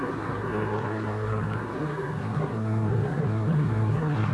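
Electric scooter riding along: a steady low hum and rumble from motor and tyres, growing louder and rougher about halfway through as it rolls off the pavement onto a gravel alley.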